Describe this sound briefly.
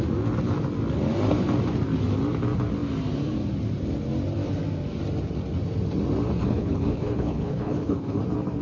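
Several cruiser motorcycles revving their engines over and over.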